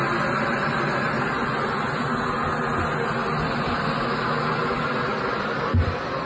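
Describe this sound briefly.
Glass electric kettle switched on and heating water.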